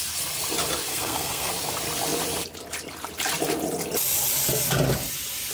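Tap water running into a stainless steel sink bowl while salted napa cabbage is rinsed and swished by hand, with splashing. About four and a half seconds in comes one louder thump.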